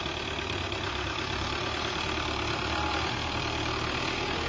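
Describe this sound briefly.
Belarus tractor's diesel engine running while the tractor is stuck deep in mud, its speed stepping up and down a few times.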